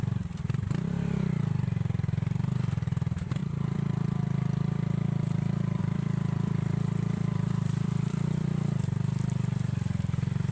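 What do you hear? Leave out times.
Small motorcycle engine running steadily under way.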